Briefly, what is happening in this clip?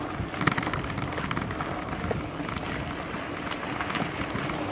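Mountain bike riding along a dirt forest trail.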